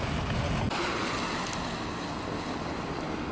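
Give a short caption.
Outdoor street noise from passing traffic, with wind on the microphone.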